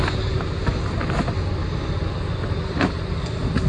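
Steady low background rumble, with a faint click about three seconds in.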